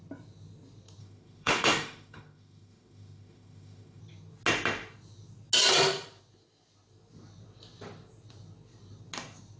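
Metal kitchenware clattering: a stainless steel mixing bowl knocked and scraped by a spatula and a small metal bowl, in a few sharp clanks about one and a half, four and a half and five and a half seconds in, with fainter taps near the end.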